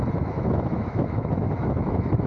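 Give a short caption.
Wind buffeting a phone's built-in microphone: a steady, loud rushing noise with a heavy low rumble and no distinct tones.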